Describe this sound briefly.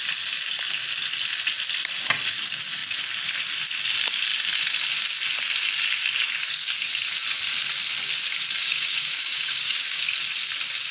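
Batter-coated chilli bajjis deep-frying in hot oil in a wok, a steady, even sizzle.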